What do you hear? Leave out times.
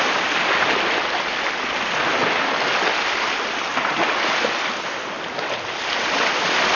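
Small Chesapeake Bay waves breaking and washing up a sandy beach.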